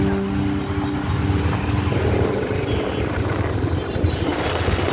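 Motorbike riding through city traffic: wind buffeting the microphone in a fluttering low rumble, over engine and road noise.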